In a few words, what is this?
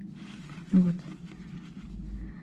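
fabric rustle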